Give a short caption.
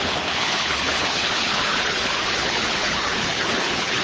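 Heavy downpour: a steady hiss of rain pouring onto the pavement.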